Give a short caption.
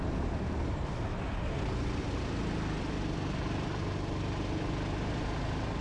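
Go-kart engine running hard on a lap, heard onboard.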